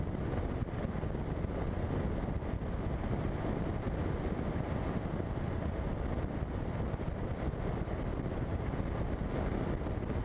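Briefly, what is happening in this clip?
A Phoenix bass boat's outboard motor running steadily at speed, mixed with wind noise on the microphone and the hull running over the water.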